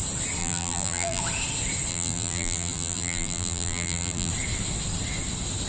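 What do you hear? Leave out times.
Tropical rainforest ambience: a steady high-pitched insect drone.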